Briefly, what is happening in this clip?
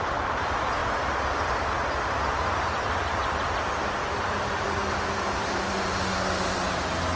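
Distant regional train approaching.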